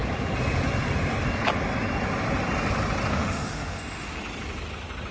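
A panel van driving past on a wet road, its engine and tyres making a steady rumble as it comes up and goes by close at hand.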